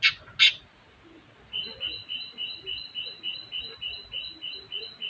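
A bird calling: two sharp chirps about half a second and half a second in, then a high two-note call repeated steadily about three times a second.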